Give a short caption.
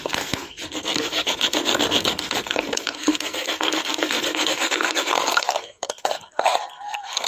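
Kitchen knife sawing and tearing through a thin metal drink can.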